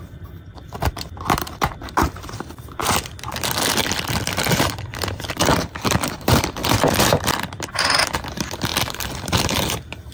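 A few sharp clicks and snaps as the cardboard figure box is opened, then a clear plastic packaging bag crinkling as it is pulled out and handled. The crinkling stops about nine and a half seconds in.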